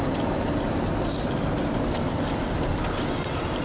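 Steady road and engine noise inside a moving car's cabin: an even low rumble of tyres on asphalt, with a few faint clicks and a brief hiss about a second in.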